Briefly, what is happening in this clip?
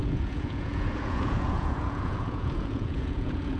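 Wind and road rumble on the microphone of a camera riding on a moving bicycle.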